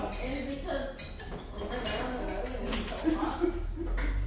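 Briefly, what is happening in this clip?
Plates and cutlery clinking as people eat and serve a meal, with several sharp clinks over ongoing conversation.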